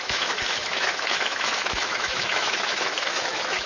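Many schoolchildren clapping together: dense, steady applause.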